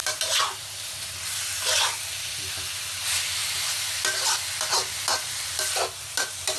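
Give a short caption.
Chicken, ginger and shiitake mushrooms sizzling in hot oil in a wok while a spatula stirs them, with frequent sharp scrapes and clacks of the spatula against the pan.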